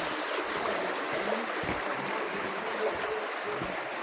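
Steady rush of running water, like a stream or runoff flowing nearby, with a few soft low thumps.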